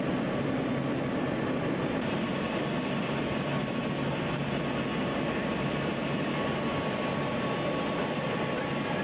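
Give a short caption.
Cabin noise inside the cargo hold of a C-17 Globemaster III in flight: the steady engine and air noise of its four turbofans.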